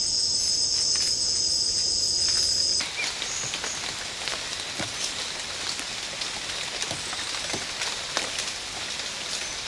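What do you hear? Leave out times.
Forest ambience from a trail camera.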